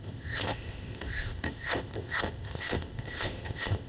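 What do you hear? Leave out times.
Sharp metal clicks of an oil filter wrench working the notched spring-preload collar on a dirt bike's rear shock, turning it along the threaded shock body a notch at a time.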